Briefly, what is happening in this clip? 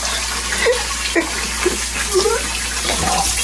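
Kitchen sink faucet running, its stream pouring into a plastic container, with a few short knocks over it.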